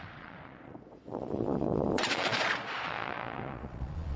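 A single shot from a .308 Winchester rifle firing a 150-grain Barnes TSX handload about two seconds in: a sharp crack followed by a trailing echo.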